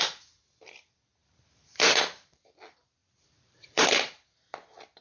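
Plastic glue stick being flipped and landing on a laminate floor: three sharp knocks about two seconds apart, with a few faint small taps between them.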